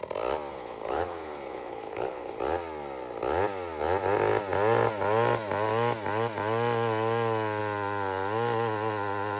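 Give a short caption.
107 cc Pioneer two-stroke chainsaw with a 36-inch bar and hand-filed .404 skip-tooth chain cutting a large log round, its engine pitch wavering up and down under load.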